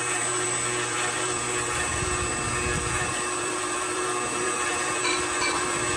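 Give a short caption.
KitchenAid stand mixer running steadily as it beats a cake batter, a motor whine with a few steady tones.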